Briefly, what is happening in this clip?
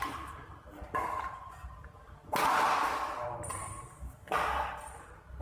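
Badminton rackets striking the shuttlecock during a doubles rally.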